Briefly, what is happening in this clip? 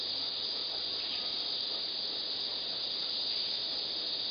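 Steady high-pitched hiss or drone that does not change, with no distinct clicks or knocks.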